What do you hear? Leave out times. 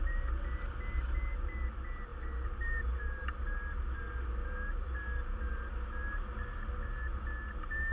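Hang glider variometer beeping in a fast string of beeps, its pitch slowly rising and falling as the glider climbs in a thermal, over heavy wind rush on the microphone.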